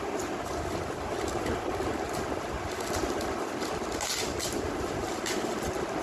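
Plastic parcel wrapping being pulled and torn open by hand, crinkling with a few sharp crackles, the loudest about four seconds in, over a steady low background hum.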